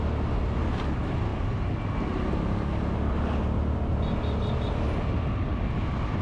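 Motorcycle riding at road speed: a steady engine drone mixed with wind rushing over the microphone. A few faint short beeps come a little past three and a half seconds in.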